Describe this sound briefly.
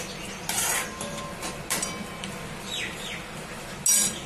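Steel spoon stirring tomato sauce in a metal kadai, with irregular clinks and scrapes of the spoon against the pan as cornflour slurry is stirred in.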